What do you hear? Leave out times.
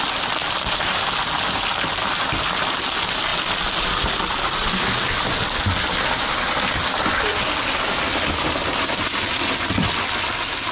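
Water pouring and splashing over rock in a steady hiss.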